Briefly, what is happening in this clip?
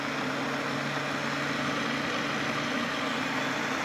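Electric blender motor running steadily, grinding cooked onion, tomato and spice masala into a paste.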